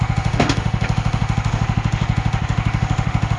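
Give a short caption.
Hud-Son Oscar 428 sawmill's small engine idling steadily, with a few sharp knocks as a cant hook turns a log on the mill's steel track.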